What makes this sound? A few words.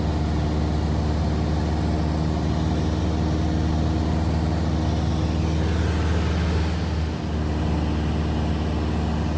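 airplane engine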